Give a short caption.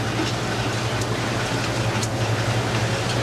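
Steady low hum under an even rushing noise, with a few faint light clicks.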